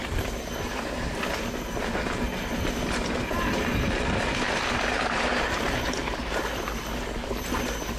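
Mountain bike ridden over a rough dirt trail: a continuous rattle of the bike and camera mount with many small knocks, tyre and ground noise, and wind rumbling on the action-camera microphone.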